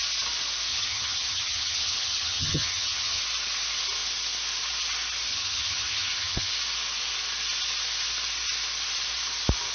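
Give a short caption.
Strips of raw beef frying in hot oil in a heavy pan.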